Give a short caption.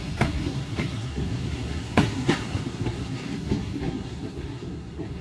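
Kintetsu electric commuter train passing close by.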